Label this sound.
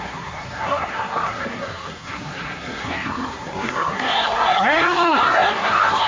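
voices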